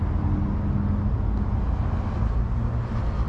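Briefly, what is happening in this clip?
Steady road traffic on a multi-lane city street: a continuous low rumble of car engines and tyres.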